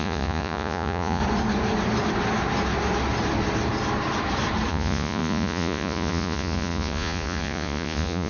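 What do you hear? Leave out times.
Cotton swab wet with mineral oil rubbing over oil pastel on Bristol board, blending the colours: a faint, steady scrubbing that swells and eases slowly.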